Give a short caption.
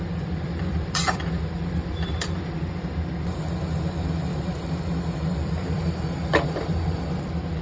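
Steady low hum with four sharp clinks of a steel utensil against a steel pan.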